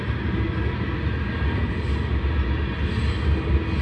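Freight train cars rolling past, wheels running on the rails in a steady, unbroken noise.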